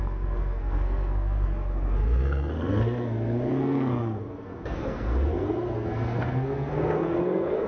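Maserati Quattroporte GTS twin-turbo V8 pulling away. Its exhaust starts as a steady low rumble, then the revs rise and fall about two and a half seconds in and climb again twice near the end.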